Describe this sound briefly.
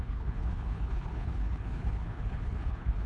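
Steady road and engine rumble inside a moving car's cabin on a highway, heavy in the low end.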